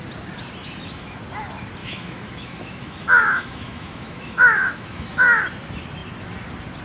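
Large-billed (jungle) crow giving three harsh caws, the first about two and a half seconds in and the last two close together a second later.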